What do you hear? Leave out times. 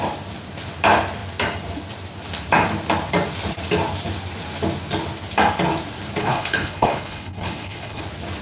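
Metal utensil clicking and knocking against a pan while stirring.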